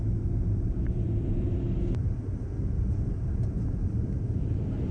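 Boeing 737-800 cabin noise during descent: a steady low rumble of engines and airflow. A steady hum stops about two seconds in with a sharp click.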